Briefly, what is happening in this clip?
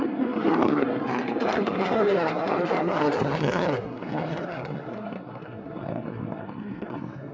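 F-35A Lightning II's Pratt & Whitney F135 jet engine in afterburner on a demo pass: a loud jet roar with a ragged crackle.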